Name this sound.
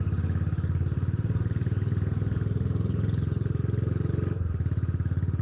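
motorcycle engine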